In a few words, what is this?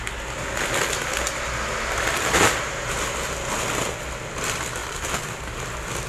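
plastic bag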